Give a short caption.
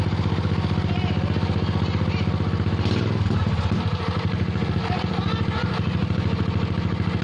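Small Honda GP single-cylinder four-stroke water-pump engine running through a CHA Racing motorcycle exhaust, giving a steady, rapid exhaust beat.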